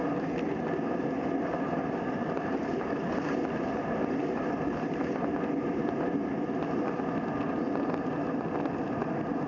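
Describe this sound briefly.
Steady roar of a jet airliner's engines at takeoff power, heard from inside the cabin during the takeoff roll and climb-out.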